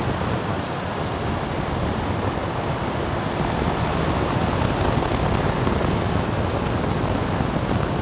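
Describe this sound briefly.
Steady wind rush on the microphone mixed with road and engine noise from a vehicle driving at speed, rising and falling slightly as it takes the bends.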